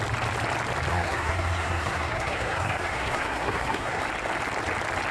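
Crowd applauding, steady dense clapping.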